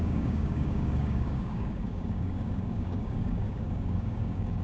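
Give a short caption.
Car engine and tyre noise heard from inside the cabin as the car drives slowly, a steady low hum.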